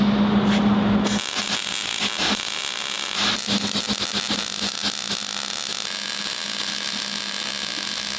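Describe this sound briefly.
MIG welder arc crackling and sizzling as beads are run on a steel car frame rail.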